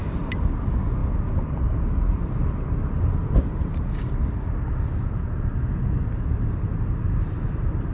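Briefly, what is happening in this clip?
A steady low outdoor rumble, with a few faint clicks.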